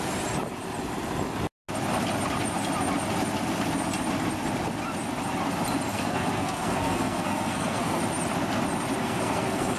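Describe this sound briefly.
Maxxi Bimo rice combine harvester running steadily as it cuts and threshes flattened (lodged) rice, a dense mechanical din with a faint steady whine on top.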